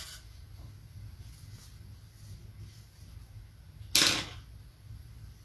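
A quiet room with two brief handling noises, short scuffs or rustles. The second, about three and a half seconds in, is the louder and sharper of the two.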